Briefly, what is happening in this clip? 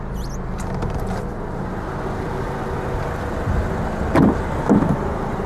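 Steady low hum in a car's cabin.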